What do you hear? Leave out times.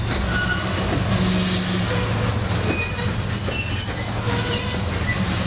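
Loaded covered hopper cars of a freight train rolling past.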